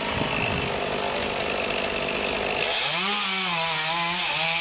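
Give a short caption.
Chainsaw cutting a tree limb.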